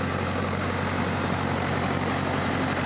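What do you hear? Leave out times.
The 4.9-litre four-cylinder diesel of a 2008 Massey-Ferguson 5480 tractor running steadily while the tractor drives.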